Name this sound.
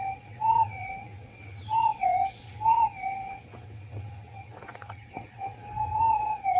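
metal detector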